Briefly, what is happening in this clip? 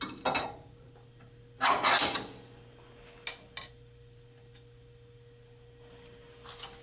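Metal clanks and knocks from a steel right-angle attachment bracket being fitted onto a mill's spindle nose and its clamp worked with a hex key. There are a few separate knocks.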